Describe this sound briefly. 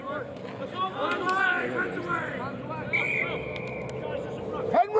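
Players and sideline spectators shouting across an outdoor rugby pitch.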